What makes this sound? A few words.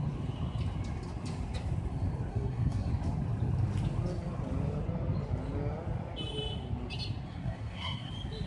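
car horn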